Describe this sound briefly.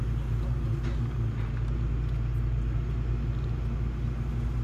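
Hydraulic excavator's diesel engine running steadily under load as the boom and bucket work.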